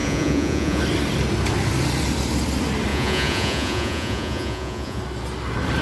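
Road traffic going past close by: a steady low rumble with a vehicle passing that swells about halfway through, and a motorcycle coming along the road near the end.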